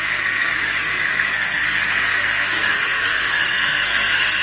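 Kato N-scale VT 18.16 model train running in reverse along the track, its motor and wheels giving a steady, even whirring hiss.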